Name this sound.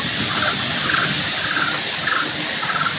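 animal call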